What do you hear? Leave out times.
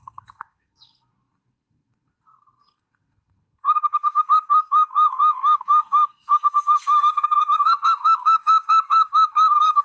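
Zebra dove (perkutut) calls used as a lure call for wild doves.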